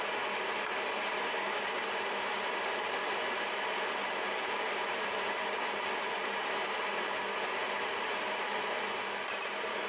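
A spatula stirring pasta in cream sauce in a frying pan, knocking against the pan once about a second in and again near the end, over a steady hiss.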